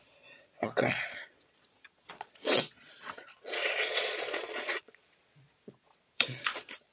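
Close-up eating of boiled crawfish: a few short, wet bursts of sucking and shell-breaking, and one longer slurp lasting over a second about halfway through.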